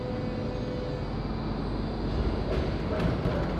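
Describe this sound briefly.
Melbourne Z3-class tram running in and rolling past at close range, slowing to a stop.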